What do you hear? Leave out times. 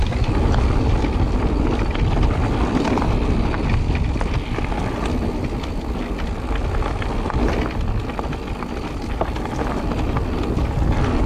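Wind rumbling on the microphone of a bike-mounted camera as an e-mountain bike rolls over a loose gravel trail, tyres crunching on stones, with frequent short knocks and rattles from the bike over bumps.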